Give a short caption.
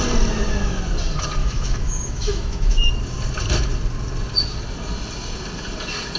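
Natural-gas automated side-loader garbage truck working at the curb. Its engine and hydraulics run.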